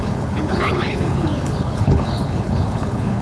Rue de Flodorp, Bruxelles, Belgique - Children playing football
Des enfants jouent au foot.